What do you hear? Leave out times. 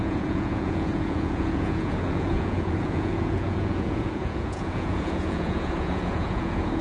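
Drilling rig machinery running: a steady mechanical drone with a constant hum, broken by a few sharp clicks.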